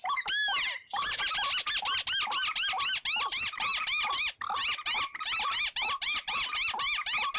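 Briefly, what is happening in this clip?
Recorded calls of several rice-field birds of the rail and waterhen kind, mixed together as a hunting lure: rapid, overlapping squeaky notes that each rise and fall in pitch. A few separate notes come first.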